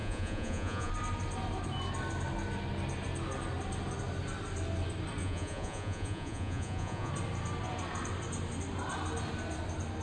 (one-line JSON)
{"title": "Yuanshan Station, Taipei - Holiday", "date": "2013-11-02 14:26:00", "description": "Standing outside the station, Wall next to the station, Came the voice from the station hall, Above the sound of the train arrival and departure, There is the sound of distant Markets Activities, Binaural recordings, Sony PCM D50 + Soundman OKM II", "latitude": "25.07", "longitude": "121.52", "altitude": "9", "timezone": "Asia/Taipei"}